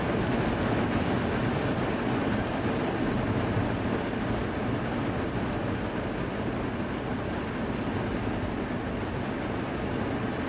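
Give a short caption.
Heavy rain falling steadily during a thunderstorm, heard from indoors behind a rain-streaked window.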